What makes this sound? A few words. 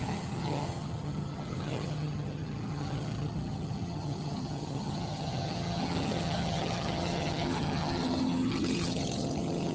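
motor vehicle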